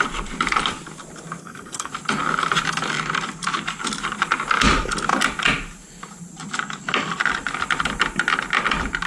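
A light switch and its wires being pushed into a plastic electrical box, then the switch's mounting screws driven in with a hand screwdriver: irregular clicks, creaks and scraping of plastic and metal, with two sharp clicks about four and a half and five and a half seconds in.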